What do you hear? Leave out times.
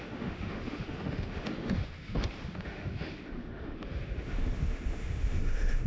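Mountain bike riding fast down a dirt singletrack: wind rumbling on the rider-mounted camera's microphone, with tyres on dirt and the bike's chain and parts rattling and knocking over bumps.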